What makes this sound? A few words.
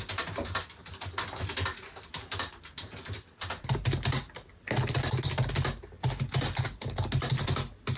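clicking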